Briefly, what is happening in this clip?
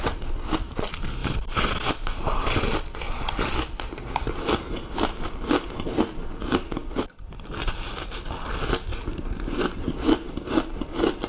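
Close-up crunching of a grainy block of purple-coloured ice being bitten and chewed: dense, rapid crackles as the teeth break through the brittle ice.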